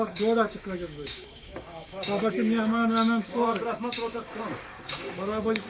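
Steady high-pitched insect chirring, with a voice over it whose pitch rises and falls, pausing briefly twice.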